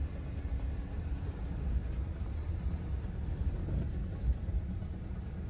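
Four-wheel-drive vehicle driving on a rough dirt road, heard from inside the cab: a steady low rumble of engine and tyres, with a few jolts.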